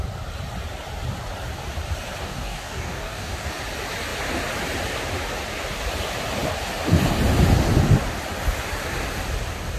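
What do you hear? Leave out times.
Ocean surf breaking and washing up the beach in slow swells.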